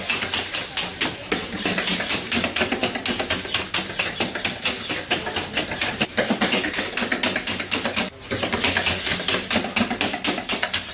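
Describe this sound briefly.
Bioloid GP humanoid robot walking on a tabletop: its Dynamixel AX-18A servos and feet give a dense, rapid clatter of ticks that runs on with only brief pauses.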